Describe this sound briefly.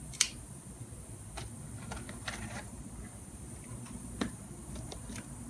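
A few faint, sharp clicks and taps from handling a cardboard shipping box and a small cutting tool while getting ready to cut it open, over a low steady background.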